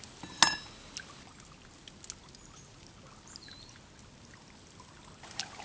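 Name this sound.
clay pot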